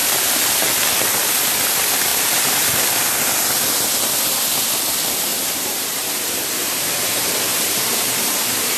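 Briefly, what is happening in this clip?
Waterfall close by, falling onto rock: a steady rush of falling water.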